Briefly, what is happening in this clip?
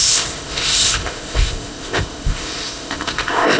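Handling noise on a tabletop: several light clicks and taps of cards and plastic card holders being set down.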